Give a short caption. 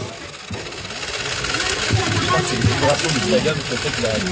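Electric motor of a Beyblade Burst Speedstorm Motor Strike stadium spinning its central disc, now turning in the reverse direction.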